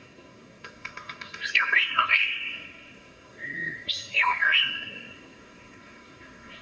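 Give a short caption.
Lyrebird singing a varied run of loud whistled phrases with pauses between them.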